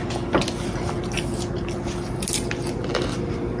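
A child chewing a mouthful of poached egg set in gelatin aspic, faint, with a few soft short clicks, over a steady low room hum.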